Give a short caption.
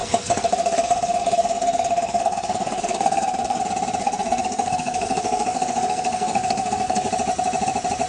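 An International MV-404 V8 gasoline engine catches right away and runs steadily on a small charge of gasoline poured into the carburetor, with a rhythmic popping from its air compressor, which is disconnected from the brake system.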